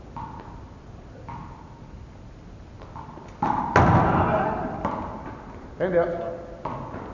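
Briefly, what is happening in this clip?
One-wall handball rally in a gym hall.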